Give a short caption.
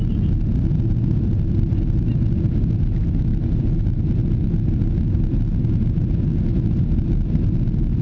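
Steady low rumble of an airliner in flight, its jet engines and rushing air heard inside the passenger cabin.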